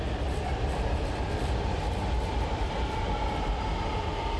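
Lahore Orange Line electric metro train pulling in along the station platform: a loud, steady rumble with a faint whine over it.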